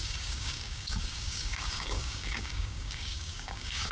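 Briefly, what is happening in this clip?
Scattered clicks and crunches of snail shells knocking together on a plastic tarp as they are handled.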